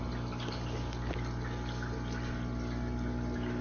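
Aquarium sponge filter bubbling and trickling as air lifts water up its riser tube, over a steady low hum.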